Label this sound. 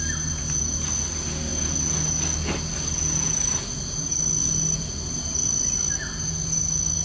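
insects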